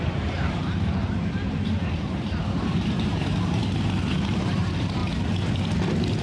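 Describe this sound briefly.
Harley-Davidson V-twin motorcycles riding past one after another, their engines running loud and steady without a break.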